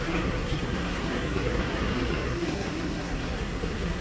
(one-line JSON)
{"title": "late aftrenoon sea, Novigrad - while reading, silently", "date": "2014-07-14 17:08:00", "description": "storm approaching, sea waves, crustaceans, book leaves", "latitude": "45.32", "longitude": "13.55", "timezone": "Europe/Zagreb"}